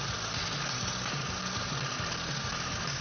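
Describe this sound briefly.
Electric arc welding on steel chain.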